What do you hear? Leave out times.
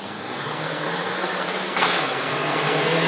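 Rally cars at full speed on a gravel stage, several separate passes one after another, engines revving hard with the pitch climbing and dropping back at each gear change. Each pass ends abruptly.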